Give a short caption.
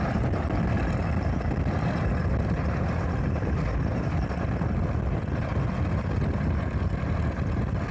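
Self-propelled windrower mowing a swath: its engine and cutting header running steadily and loud, close by.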